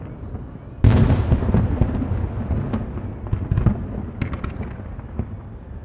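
Fireworks display: aerial shells bursting, with one loud bang a little under a second in that trails off in a long rumbling echo, followed by smaller pops and crackles that die down toward the end.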